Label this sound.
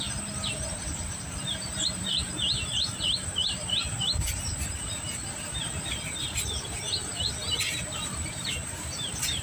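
bird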